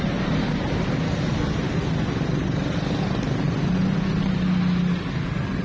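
A motor vehicle engine running steadily, with a low hum that swells slightly near the end, over general street noise.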